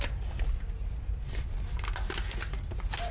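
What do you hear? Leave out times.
Paper envelope being handled and rustled, a run of irregular sharp clicks and crackles.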